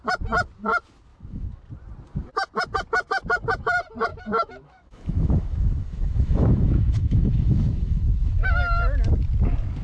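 Goose honks and clucks in two quick runs of about five short calls a second, then a single longer honk near the end. From about halfway a loud low rumble takes over.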